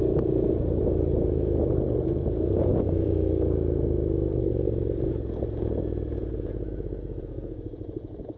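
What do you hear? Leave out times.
Honda NC700's parallel-twin engine running at a steady low pull, its pitch drifting slightly up and down, with scattered knocks and rattles as the bike jolts over a stony dirt track.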